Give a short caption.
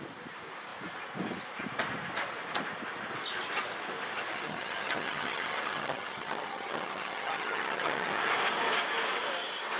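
Small steam tank locomotive coming into the station and its wooden-bodied coaches rolling past, growing steadily louder.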